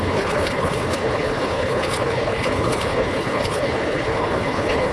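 Steady running noise inside a Boeing 707 cockpit, from the aircraft's engines and air systems, with a few light clicks.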